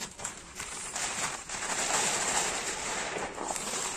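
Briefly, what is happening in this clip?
Hands scratching and squeezing a stiff, porous car sponge soaked in thick soap suds: wet crackling and crunching in irregular strokes with brief pauses.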